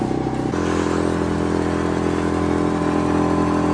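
Suzuki outboard motor running steadily under way on an inflatable boat, with water rushing past the hull. Its note shifts a little under a second in and then holds even.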